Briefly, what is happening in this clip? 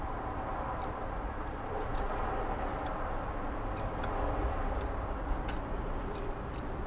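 Steady outdoor background hum with small, sharp ticks scattered throughout.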